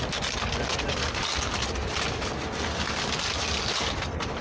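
Brown paper bedroll packet being torn open and crumpled by hand, a quick run of paper crackles, over the steady low rumble of a moving train coach.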